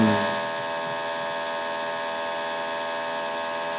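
Steady electrical mains hum, a buzz with many even overtones, underlying the recording. A brief vocal sound at the very start.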